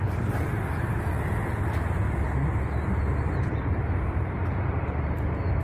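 Steady, low rumbling noise with no distinct events.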